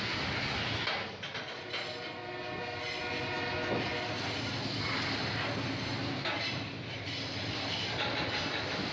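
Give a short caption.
Container freight train passing close by, its steel wheels rolling and clattering over the rails with a high-pitched wheel squeal coming and going. The loud, steady rumble dips briefly a few times as the wagons go by.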